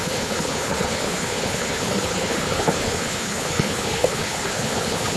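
Mountain stream running: a steady, even rush of water, with two faint knocks about two and a half and four seconds in.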